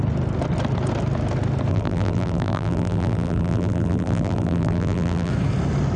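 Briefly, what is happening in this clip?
A road vehicle's engine running steadily at cruising speed as it drives along, with a constant low hum and wind rushing over the microphone.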